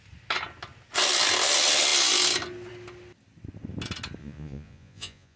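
Power wrench running a nut down onto the upper ball joint stud in one burst of about a second and a half, followed by a couple of seconds of lighter clicking and rattling from the tool and socket.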